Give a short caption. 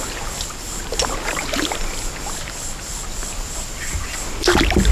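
Water splashing and lapping around a plastic kayak as it is paddled and a long bamboo pole is handled, with several sharp knocks scattered through it.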